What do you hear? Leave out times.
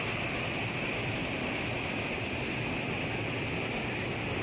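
Stream water rushing and splashing over boulders in small rapids.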